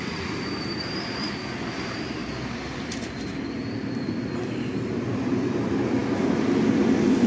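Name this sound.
vehicle engine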